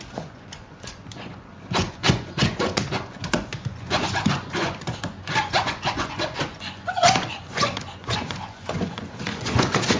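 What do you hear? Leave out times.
Yorkshire terrier panting rapidly in quick runs of breaths.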